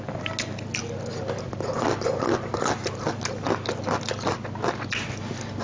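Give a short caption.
Close-up chewing and biting of chicken curry and rice eaten by hand: wet mouth smacks and crunching, with short sharp clicks scattered throughout, over a steady low hum.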